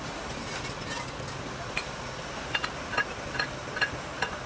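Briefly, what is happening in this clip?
Metalworking noise.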